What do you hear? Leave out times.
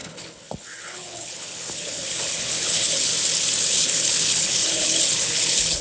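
Dry rice poured from a measuring cup into a saucepan of water.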